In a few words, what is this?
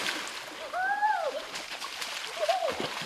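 splash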